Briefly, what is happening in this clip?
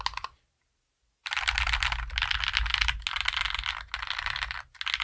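Typing on an NK65 Aluminum V2 mechanical keyboard with lubed NK_ Cream linear switches, an aluminum plate and doubleshot PBT keycaps.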